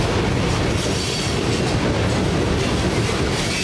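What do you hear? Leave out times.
Freight train hopper cars rolling past close by on a curve: a steady, loud rumble of steel wheels on rail, with thin high squeals from the wheels coming and going.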